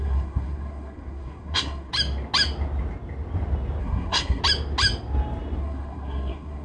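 Yellow oriole calling: two quick series of three short, harsh call notes, the series about two and a half seconds apart, over a low steady background rumble.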